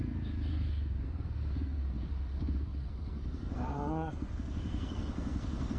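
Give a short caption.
Motorcycle engine running while riding through city traffic, heard from on the bike, with a loud, steady low rumble of engine and road noise.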